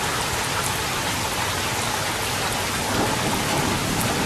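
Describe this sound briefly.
Steady rain falling during a thunderstorm.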